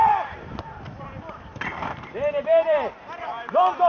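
Voices shouting across an open sports field in drawn-out calls without clear words: one shout right at the start, a longer string of calls in the second half, and another near the end.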